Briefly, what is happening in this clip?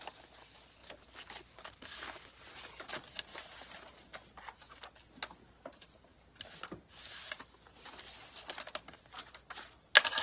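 Paper index cards and folded paper slips being handled, shuffled and unfolded on a wooden table: irregular rustling and crinkling with sharp snaps.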